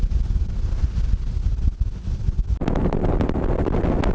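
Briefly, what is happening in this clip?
Bass boat's outboard motor running at speed, with heavy wind rush over the microphone and water noise.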